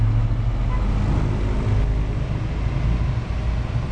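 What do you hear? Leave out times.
Scania bus engine running as the coach passes close and pulls uphill.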